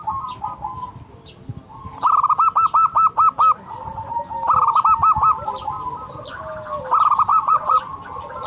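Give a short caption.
Zebra doves (perkutut) cooing.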